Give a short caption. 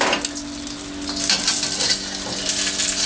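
An egg sizzling in hot oil in a metal wok, with a metal spatula clinking and scraping against the wok a few times.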